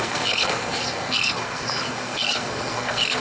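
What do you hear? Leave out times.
Birds chirping.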